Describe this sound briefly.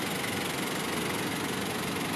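Nissan TD27ETi 2.7-litre turbo diesel with gear-driven timing, idling steadily.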